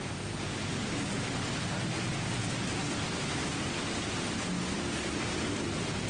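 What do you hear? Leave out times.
Heavy rain pouring down steadily.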